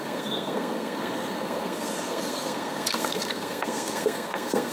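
Steady wind and water noise. From about three seconds in comes a run of sharp clicks and light knocks as a fishing rod and reel are handled on a paddleboard.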